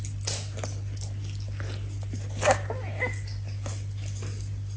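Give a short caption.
Fennec fox chewing and licking soft food from a bowl: a scatter of small wet clicks and smacks over a steady low hum.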